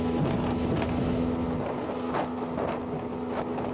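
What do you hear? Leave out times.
Outboard motor of a small open skiff running steadily at speed, with wind buffeting the microphone and water rushing past the hull.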